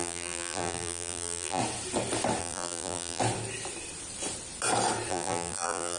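Metal spatula stirring and tossing chopped banana flower in a frying pan, scraping and knocking against the pan at an irregular pace, over the faint sizzle of the frying. The loudest scrapes come in the second half.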